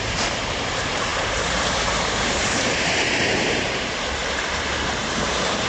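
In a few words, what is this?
sea waves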